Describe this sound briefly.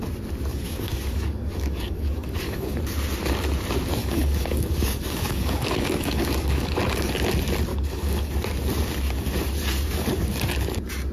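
Hands packing diapers and cloth diapers into a canvas tote bag: irregular rustling and crinkling of fabric and packaging, with a few sharper knocks.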